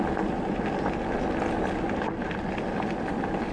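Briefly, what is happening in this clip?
Rushing water of a shallow, rocky forest stream.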